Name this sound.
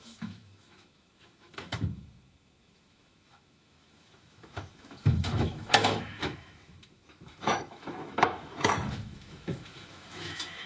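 handling noise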